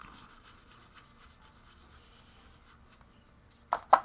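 Paper baseball cards being flipped through by hand: a faint rubbing rustle as card slides over card. Two short, sharp taps come near the end.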